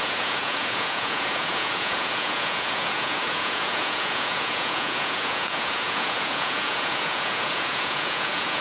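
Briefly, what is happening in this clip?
River water rushing steadily: a constant, even roar of flowing water, with a few faint knocks.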